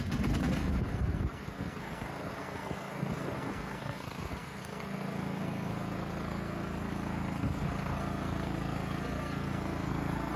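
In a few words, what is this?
lawn mower engine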